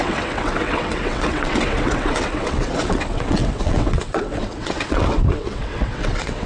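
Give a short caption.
Enduro motorcycle on a rough trail: irregular knocks and rattles over a steady rushing noise.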